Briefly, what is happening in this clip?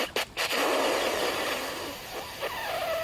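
Deer snort-wheeze call.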